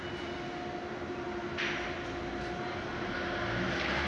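Factory roller machinery running with a steady drone and hum. A sudden hiss starts about two seconds in.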